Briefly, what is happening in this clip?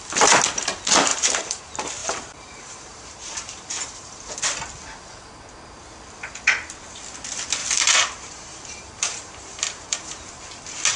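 Dry stalks, twigs and brush crackling and snapping underfoot as someone pushes through overgrown weeds, in three uneven bursts of sharp clicks and rustles with quieter gaps between.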